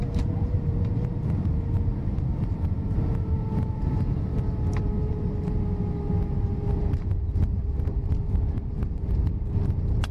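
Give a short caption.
Airbus A319 cabin noise on final approach and landing: a steady rumble of engines and airflow with a steady engine whine.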